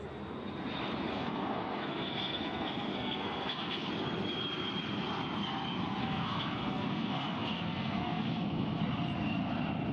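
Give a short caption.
Beriev Be-200 jet amphibian's two D-436TP turbofan engines at take-off power as it climbs out low overhead.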